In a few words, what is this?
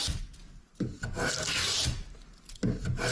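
hand plane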